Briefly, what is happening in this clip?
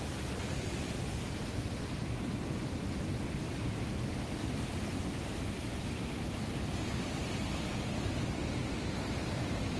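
Water spilling over a low dam weir and churning in the river below: a steady rushing sound.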